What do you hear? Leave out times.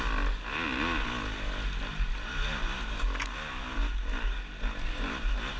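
Enduro dirt bike engine heard close up while riding, revving up and down again and again as the throttle opens and closes.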